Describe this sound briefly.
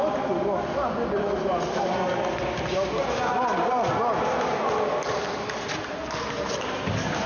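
Table tennis balls clicking against bats and the table in rallies, heard over people talking.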